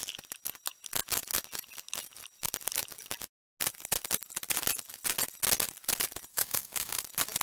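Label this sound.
desoldering tools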